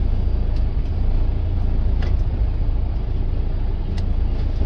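Semi truck's diesel engine running, a steady low rumble heard from inside the cab, with a few faint clicks.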